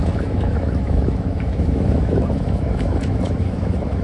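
Steady wind rumble on the microphone and water noise around a small boat at sea, with a few faint scattered ticks.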